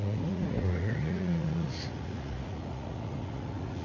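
Domestic cat giving a low, wavering yowl with a hair tie in its mouth, rising and falling twice over about two seconds: the call cats often make while carrying a toy back. A steady low hum runs underneath.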